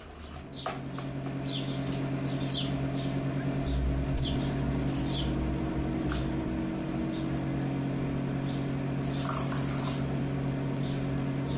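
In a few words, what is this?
bird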